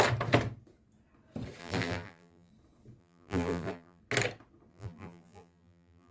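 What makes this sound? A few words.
cockatiel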